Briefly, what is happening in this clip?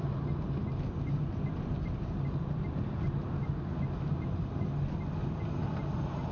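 Car engine and tyre noise heard inside a moving taxi's cabin: a steady low hum over road rumble.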